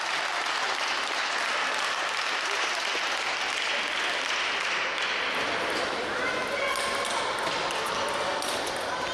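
A table tennis rally: the celluloid ball clicking back and forth off the paddles and table in a large hall, over steady murmur from the watching crowd.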